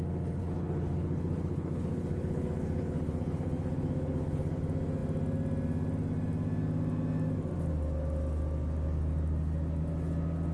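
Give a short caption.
Diesel engine and Voith four-speed automatic gearbox of a VDL DB300/Wright Gemini 2 double-decker bus heard from inside, pulling hard under acceleration while the engine is in limp mode, with a faint rising gearbox whine.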